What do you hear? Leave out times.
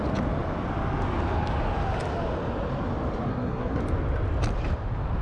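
Road traffic passing beside a moving bicycle, with steady wind rumble on the bike-mounted camera's microphone.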